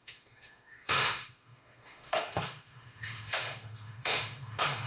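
A cleaver chopping through a raw chicken onto a wooden chopping board: about six sharp chops at uneven spacing, the first the loudest.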